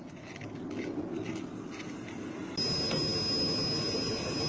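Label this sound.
model jet engine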